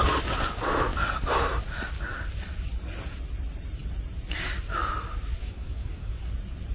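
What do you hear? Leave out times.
Crickets and other night insects chirring steadily.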